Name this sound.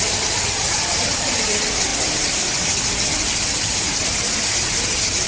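ambient noise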